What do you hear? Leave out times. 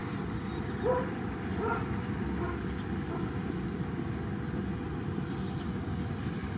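Steady background rumble.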